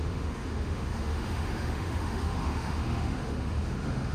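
Steady low rumble of a vehicle engine idling.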